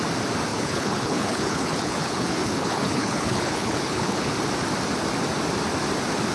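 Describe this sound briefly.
Creek water rushing over rocks and small rapids, a steady, unbroken rush.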